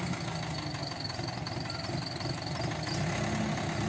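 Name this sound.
backhoe engine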